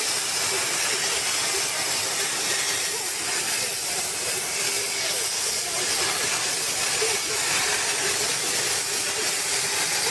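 CNC plasma cutting torch hissing steadily as its arc cuts through metal plate, with a faint whine that comes and goes.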